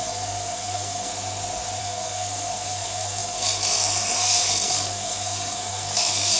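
A steady pulsing hum with a faint steady tone above it. Two bursts of hiss come over it, one about three and a half seconds in and a longer one near the end.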